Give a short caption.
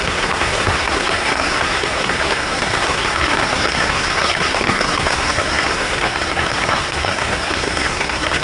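Steady rain falling, with scattered sharper drop hits, over a high, pulsing chorus of calling animals.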